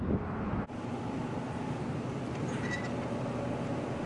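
Steady hum of a supermarket's refrigerated dairy aisle, with a faint steady tone in it, starting suddenly just under a second in.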